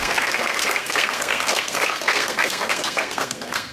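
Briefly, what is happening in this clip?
Audience applauding.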